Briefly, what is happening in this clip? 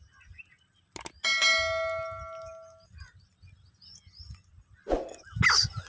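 A caged female grey francolin (desi teetar) calling.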